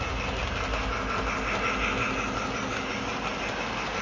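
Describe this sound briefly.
Electric model train running on the layout's track.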